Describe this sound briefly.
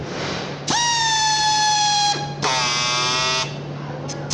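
Pneumatic PET strapping tool running in air-motor bursts: three short whines.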